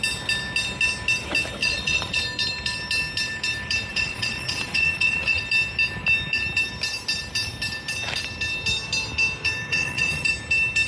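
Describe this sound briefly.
Level-crossing warning bells ringing with rapid, evenly repeated strokes as the crossing is activated.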